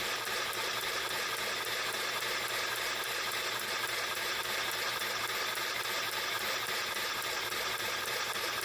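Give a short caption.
HO-scale MTH Union Pacific 4-12-2 steam locomotive model running on a roller stand, its onboard sound system giving rhythmic steam chuffs at an even beat.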